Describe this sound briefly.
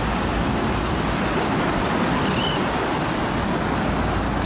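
Surf washing steadily on the beach, with many short, high bird calls in quick runs over it, from a flock of seabirds on the sand.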